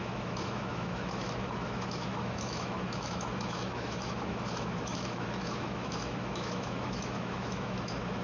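A ratcheting wrench clicking in short irregular runs as it is swung back and forth on an 18 mm bolt of a front brake caliper, over a steady low hum.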